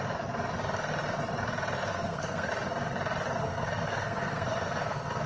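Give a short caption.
Steady low background hum.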